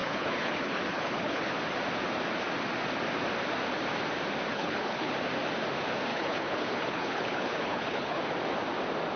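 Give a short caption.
Puntledge River whitewater rushing over the bedrock ledges of Stotan Falls: a steady, even rush of water.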